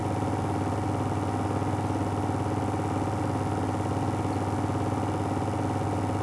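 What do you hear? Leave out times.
Steady mechanical running noise with a strong low hum and a fine rapid rattle, unchanging throughout: a film projector running as home-movie film is played.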